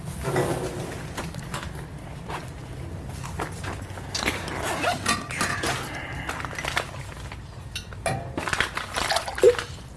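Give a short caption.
Scattered clinks and knocks of glass beer bottles and other items being handled and set down on a table.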